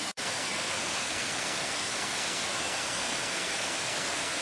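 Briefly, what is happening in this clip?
Kravica waterfall's cascades on the Trebižat river rushing in a steady, even roar of falling water.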